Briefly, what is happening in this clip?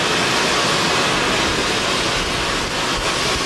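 Steam locomotive standing in steam: a steady hiss mixed with machinery noise.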